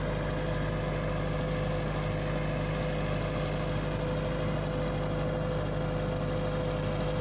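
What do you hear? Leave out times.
Massey Ferguson 385 4x4 tractor's diesel engine running steadily under load while it drives a rotavator through the soil.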